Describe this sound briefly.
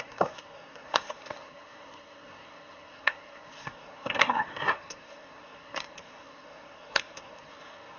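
Small handling noises as sticky-note paper is wrapped around a battery and trimmed with scissors: scattered light clicks and taps.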